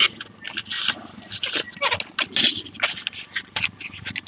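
A small circuit board and its wires being handled and pressed back into a foam RC-plane fuselage: a run of short, irregular scrapes, rubs and clicks of plastic against foam, the loudest a sharp click about two and a half seconds in.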